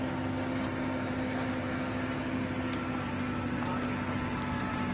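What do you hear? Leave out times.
Small engine running at a steady speed, a constant even drone with no change in pitch.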